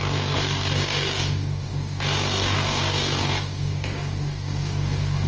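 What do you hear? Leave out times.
Bench grinder running with a steady hum while a small stone is held against its spinning 5000-grit sanding pad, giving repeated bursts of sanding hiss as the stone is pressed on and lifted off.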